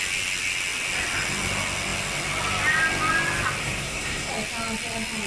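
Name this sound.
bicycle drivetrain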